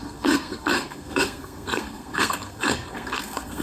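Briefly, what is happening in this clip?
Close-up chewing of rice and curry eaten by hand: wet mouth clicks, lip smacks and chewing.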